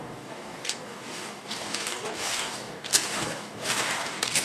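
Hard-candy sticks being rolled under gloved hands on a steel table: a scraping rub with scattered sharp clicks as the sticks knock against each other and the metal, the clicks bunching together near the end.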